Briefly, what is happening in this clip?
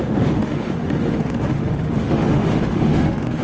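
Toyota vehicle driving on a rough dirt road: engine and road noise with frequent small knocks.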